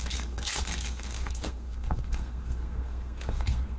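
Foil trading-card pack wrapper crinkling and tearing as it is pulled open by hand, with a sharp knock near the end, over a steady low electrical hum.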